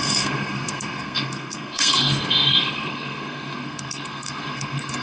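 Scattered keystrokes on a computer keyboard as text is typed, with a sharper click about two seconds in and a run of light taps near the end.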